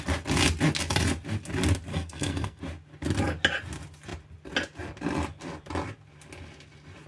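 Bread knife sawing back and forth through a crusty wheat sourdough loaf: a quick run of crunchy, rasping strokes as the still-crisp crust crackles, tailing off over the last second.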